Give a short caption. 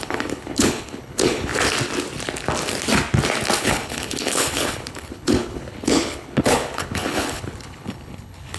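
Glossy slime full of foam beads being squished, stretched and folded by hand, giving wet crackling with sharp clicks and pops in irregular bursts and a few short pauses.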